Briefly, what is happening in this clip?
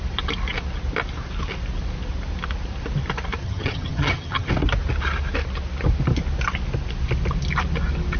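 A person biting and chewing crispy fried chicken close to the microphone: scattered wet crunches of the breaded crust.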